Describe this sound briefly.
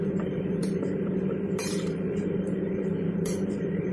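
A utensil clinking and tapping against a glass mixing bowl as raw chicken is stirred with spices and yogurt: a handful of sharp, irregular clinks.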